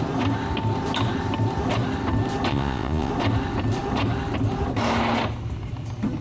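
All-in-one printer printing a copy, the page feeding out with a rhythmic mechanical whir and regular clicks. There is a brief louder rush about five seconds in, and the mechanism stops shortly before the end.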